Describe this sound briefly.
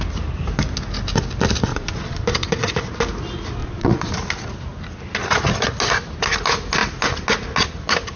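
Quick small clicks and scrapes of a battery-powered quartz clock movement being fitted through a clock-face board and its brass nut turned down onto the shaft by hand.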